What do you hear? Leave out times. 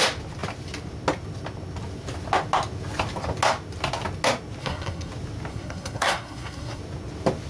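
Plastic case of a ViewSonic VG730m LCD monitor being pressed and snapped together: irregular sharp clicks and knocks as the back cover's tabs catch on the bezel and the case is handled and turned on a desk.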